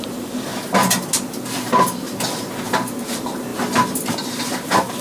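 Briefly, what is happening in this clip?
Pencil and drawing compass working on paper.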